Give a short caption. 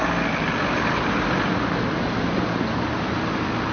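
Road traffic: cars and vans driving past and over the level crossing one after another.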